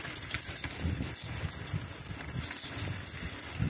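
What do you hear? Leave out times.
A bicycle rattling and clicking as it rolls over a rough path, with an uneven low rumble of wind and tyres.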